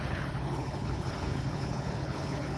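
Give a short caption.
Tractor-driven thresher running, a loud, steady mechanical drone with a low hum.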